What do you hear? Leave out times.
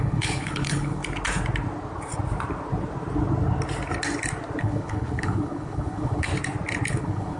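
Lego bricks clicking as they are pressed and snapped onto a baseplate by hand: quiet, scattered small clicks in short clusters.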